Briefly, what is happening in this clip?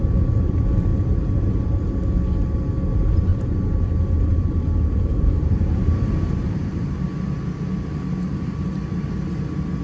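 Cabin noise inside a Boeing 787-9 on its landing rollout: a loud, deep rumble of the engines and the wheels on the runway, easing off gradually as the airliner slows.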